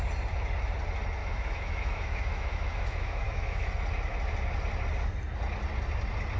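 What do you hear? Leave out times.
Diesel locomotive moving slowly, a steady low rumble with a faint engine note that rises gradually.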